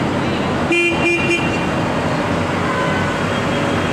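A vehicle horn gives three short toots in quick succession about a second in, over the steady running of passing diesel wheel loaders.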